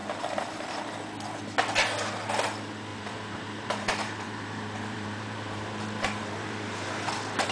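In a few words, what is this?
scooter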